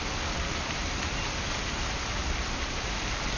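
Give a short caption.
Fountain water falling and splashing into its basin in a steady, even rush like white noise.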